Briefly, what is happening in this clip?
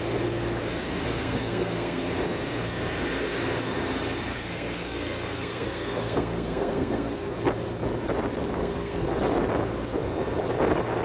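A 15 m polyethylene boat running at speed: a steady engine drone with a thin high-pitched whine above it, under the rush of water and spray along the hull.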